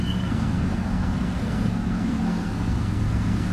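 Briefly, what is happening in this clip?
Street traffic close by: a steady low rumble of car engines.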